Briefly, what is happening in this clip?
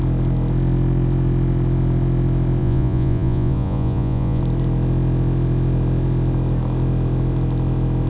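An engine running steadily, a low even drone that holds its pitch throughout.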